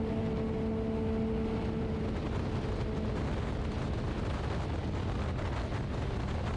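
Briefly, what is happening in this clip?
Heavy wind rushing over a helmet-free action-camera microphone on a motorcycle at speed, with the Yamaha Tracer 900's inline-three engine note as a steady hum.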